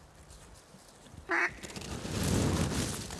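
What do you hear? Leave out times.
Hen-mallard quacks blown on a duck call.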